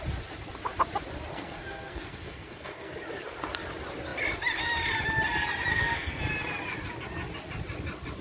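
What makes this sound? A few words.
rooster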